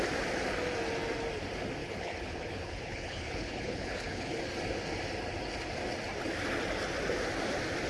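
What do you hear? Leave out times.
Small waves on a calm Mediterranean sea washing steadily onto the beach, swelling and easing gently.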